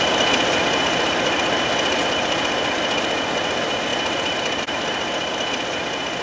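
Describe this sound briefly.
Class 20 diesel-electric locomotive's English Electric eight-cylinder diesel engine running loudly and steadily close by.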